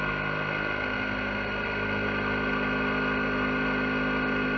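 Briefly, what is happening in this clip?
CNC mill's end mill cutting an aluminium block, the spindle and cut giving a steady whine over the hiss of mist coolant.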